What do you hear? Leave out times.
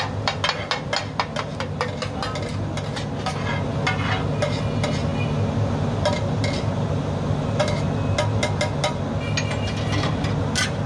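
Metal spatula clattering and scraping on a pav bhaji tawa in quick, irregular strokes while the bhaji sizzles, over a steady low hum.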